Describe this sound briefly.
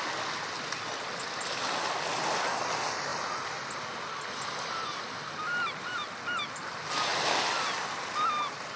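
Surf washing on a rocky shore in strong wind, rising and falling in slow swells.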